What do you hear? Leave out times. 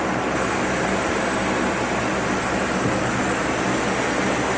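Loud, steady drone of industrial machinery and fans running, with a constant low hum.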